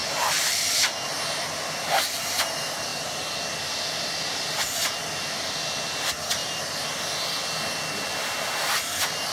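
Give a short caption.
Vacuum cleaner running steadily with a thin high whine, its nozzle held on a speaker cone's dust cap to suck the pushed-in cap back out. The suction sound surges briefly several times.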